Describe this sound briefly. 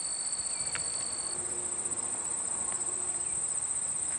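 Insects stridulating.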